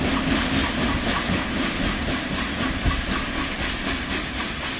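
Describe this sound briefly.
Empty flat wagons of an engineering train rolling by with a steady clickety-clack of wheels over the rail joints, over a rumble and hiss, fading steadily as the train draws away.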